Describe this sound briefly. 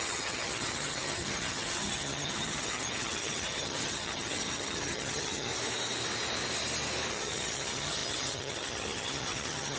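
Metabo angle grinder with a shrouded cup wheel grinding a scaled concrete floor, a steady grinding noise, taking off the loose, freeze-thaw damaged surface before repair.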